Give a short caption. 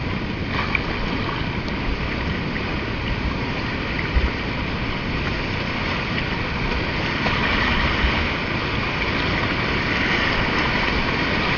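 Rushing whitewater of a mountain river, growing steadily louder as the kayak moves into a rapid.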